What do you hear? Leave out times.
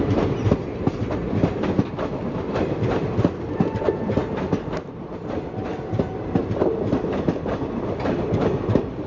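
Passenger coaches of a departing express train rolling past close by, their wheels clattering steadily over the rail joints.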